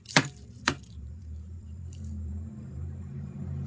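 Plastic fashion dolls knocked against each other: two sharp clacks within the first second, followed by a steady low hum.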